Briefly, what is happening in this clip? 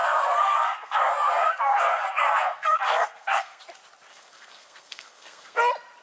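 Pack of beagles baying together on a running rabbit, many voices overlapping.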